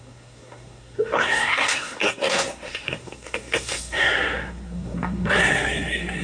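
A woman's stifled, wheezing laughter. Breathy gasps and sharp little breaths start about half a second in, and a long breathy wheeze comes near the end.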